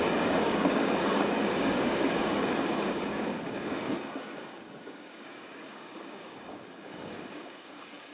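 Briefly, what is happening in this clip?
Electric Railjet passenger train running past.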